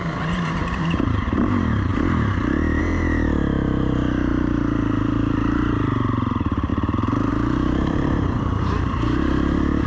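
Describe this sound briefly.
KTM 350 SX-F motocross bike's single-cylinder four-stroke engine running on the track, its revs rising and falling.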